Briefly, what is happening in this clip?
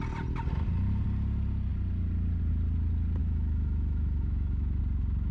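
Snowmobile engine heard from the rider's own sled, running steadily at low speed.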